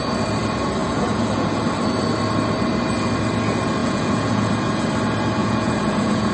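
Steady hum of a running lathe: an even low drone with a faint higher whine over a hiss.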